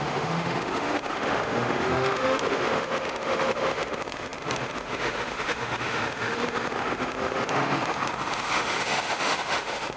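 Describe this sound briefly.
Car engine accelerating.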